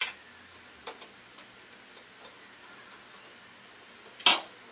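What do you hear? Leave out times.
Irregular sharp clicks and small taps, a dozen or so spread at uneven intervals, from hands handling small parts and tools inside the opened embroidery machine.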